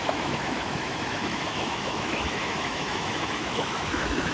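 Steady rushing of a waterfall, white water pouring over rocks.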